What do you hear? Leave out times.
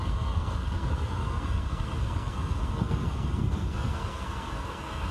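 Vintage biplane's propeller engine running steadily as the plane flies low over the airfield, with wind rumbling on the microphone.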